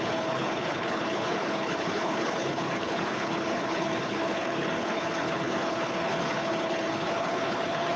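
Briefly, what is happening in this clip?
1945 GMC DUKW amphibious truck's straight-six engine running steadily, heard from inside the cab, with a steady whine over the engine noise.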